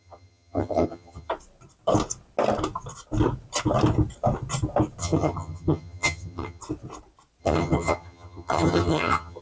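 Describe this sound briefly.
Plastic parts of a Sony CDP-CX355 CD changer being handled and fitted back into its open metal chassis.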